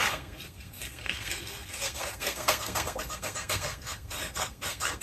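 Scissors cutting sublimation paper: a faint run of quick snips, several a second, growing denser about one and a half seconds in.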